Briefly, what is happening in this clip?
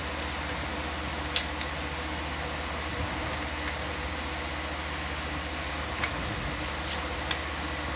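Steady low hiss and electrical hum of the control-room audio line, with a few faint, brief clicks.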